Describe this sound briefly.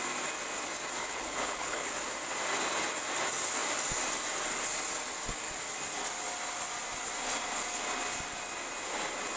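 Lakoni pressure washer running steadily, its motor whining under the hiss of the water jet spraying against tiles.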